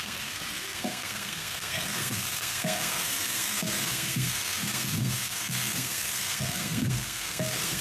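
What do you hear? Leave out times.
Fried rice being stir-fried in a wok.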